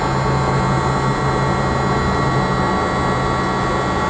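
Room tone: a steady low electrical hum with faint hiss and a few thin high steady tones, and no handling sounds.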